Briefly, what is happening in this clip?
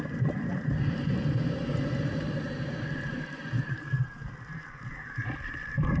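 Underwater noise heard through the camera housing.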